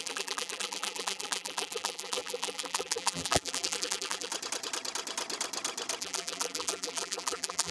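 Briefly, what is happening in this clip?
Small antique hit-and-miss engine (Stuart Little Major) running.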